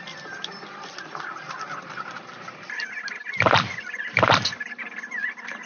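Two loud gulps of iced coffee drunk through a plastic straw, close to the microphone, under a second apart.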